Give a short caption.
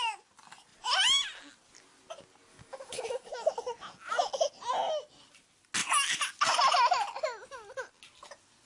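A baby's high-pitched babbling and squeals broken by quick warbling laughs.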